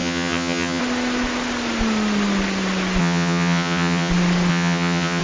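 Cessna 150's engine and propeller at taxi power, heard as a steady hum over a hiss. About two seconds in, its pitch slides down and settles lower as the engine slows.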